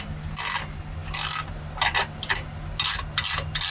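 Ratcheting wrench clicking in short runs as it tightens the 16 mm nut on the upper mount of a new shock absorber. The runs come roughly every half second at first and quicken to two or three a second toward the end.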